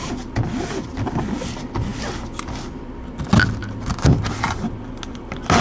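Small cardboard box being handled by gloved hands: soft rubbing and shifting, two sharp knocks about halfway through, then a short scraping rasp near the end.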